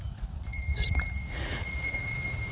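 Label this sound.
chime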